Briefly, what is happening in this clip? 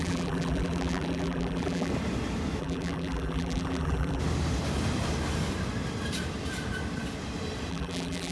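Freight train boxcars rolling past close by, giving a steady heavy rumble of steel wheels on rail.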